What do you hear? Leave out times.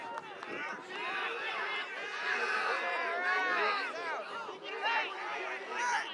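Sideline crowd at a lacrosse game.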